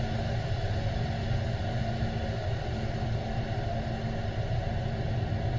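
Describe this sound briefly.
Steady low mechanical drone with a constant hum, unchanging throughout; no blast or splash is heard.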